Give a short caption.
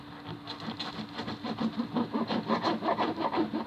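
A knife sawing back and forth through a slice of toast on a wooden chopping board: quick rasping strokes that grow louder and faster.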